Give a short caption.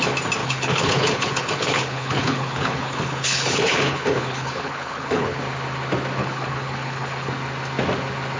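CCC rear-loader garbage truck idling steadily while carts are tipped into its hopper.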